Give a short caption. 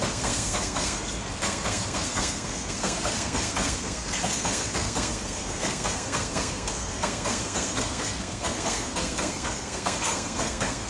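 Taiwan Railway R60 diesel locomotive hauling a coal train, approaching and passing close on a steel girder bridge.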